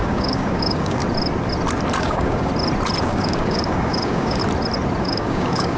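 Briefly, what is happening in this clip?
Outdoor river ambience: a steady rush of flowing river water.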